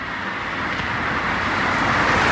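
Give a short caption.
Road traffic passing.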